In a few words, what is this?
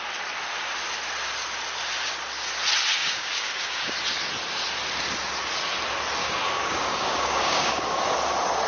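freight train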